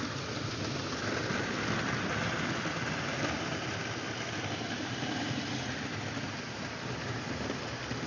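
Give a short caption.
OO-gauge model trains running on the layout: a steady rumble of small locomotive motors and wagon wheels on the rails, swelling and easing a little as the trains pass, with a thin steady high whine.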